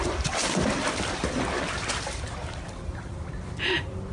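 A dog leaping into a swimming pool: a splash in the first second that fades into the sloshing of water as it swims. A brief high-pitched sound comes near the end.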